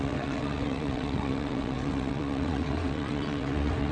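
Steady, even mechanical drone of a spinning chain swing carousel's drive machinery, with a constant low hum.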